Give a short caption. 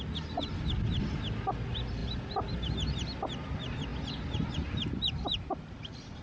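Newly hatched chicks peeping: many rapid, high-pitched, falling cheeps, with the broody hen giving short clucks now and then.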